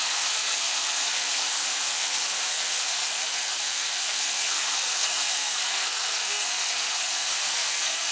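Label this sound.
CNC router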